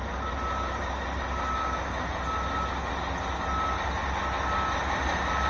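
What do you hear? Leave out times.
Caterpillar 775E off-highway haul truck's diesel engine running as the truck manoeuvres.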